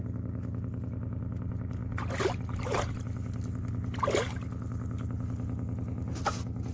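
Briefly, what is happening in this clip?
Small boat's engine idling steadily, with a few short knocks and clatters on top.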